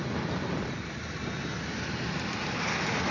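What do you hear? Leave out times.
Steady road and engine noise heard inside a moving car.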